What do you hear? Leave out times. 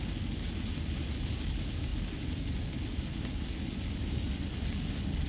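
Road and engine noise heard inside a moving car: a steady low rumble and hiss with a faint drone and many short knocks.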